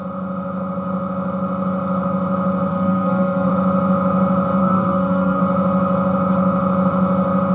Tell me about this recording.
This factory is using biogas in aim to produce energy. Gas comes from the biggest dump of Belgium. Recording of a biogas generator, using contact microphone placed on a valve.